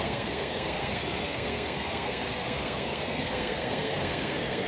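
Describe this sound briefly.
Steady rush of water from a nearby waterfall and stream: an even, unbroken hiss.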